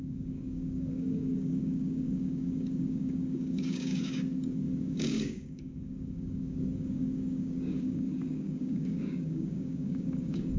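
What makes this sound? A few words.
hum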